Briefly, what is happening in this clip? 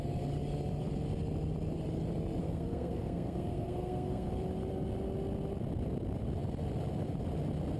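Porsche 944 Turbo's turbocharged four-cylinder engine accelerating.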